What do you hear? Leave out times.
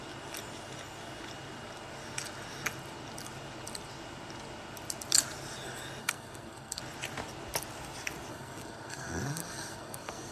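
Close-up mouth sounds of a person chewing a tortilla-wrapped cheeseburger-and-fries sandwich: irregular small clicks and smacks as she chews and bites.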